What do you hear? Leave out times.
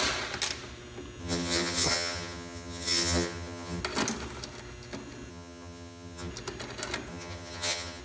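Steel roller chain and its master link clicking and clinking irregularly as they are handled and reconnected around the timing sprocket by hand.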